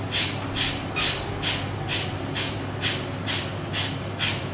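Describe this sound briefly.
Kapalbhati breathing.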